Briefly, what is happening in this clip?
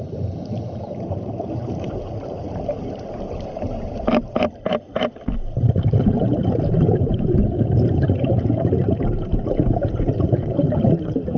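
Underwater sound of a scuba diver's regulator: exhaled bubbles making a low rumbling gurgle that swells and eases with the breathing, with a few short bursts of rapid clicks.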